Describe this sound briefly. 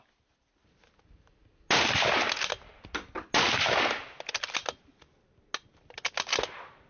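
Ten .30-06 rifle shots from a Sako 85 bolt-action rifle, fired rapidly, each echoing briefly, with lighter clicks of the bolt being worked between them.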